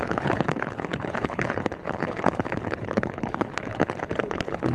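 Rain falling close to the microphone: a dense, irregular ticking of raindrops striking a surface.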